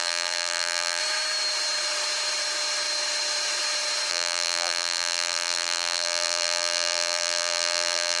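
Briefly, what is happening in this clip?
VEVOR 6.5-gallon wet/dry shop vacuum with a 12-amp motor running steadily with a high whine, its hose and swivel brush head drawing up dry leaves and pine needles.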